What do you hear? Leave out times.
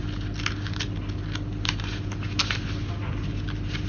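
Magazine pages being turned and handled: a string of soft, irregular paper rustles and crinkles.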